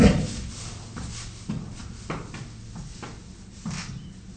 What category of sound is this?
Sound effects > Animals